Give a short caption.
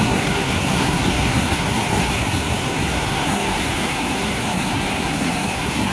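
Ocean surf washing onto the beach: a steady, unbroken rush of water noise.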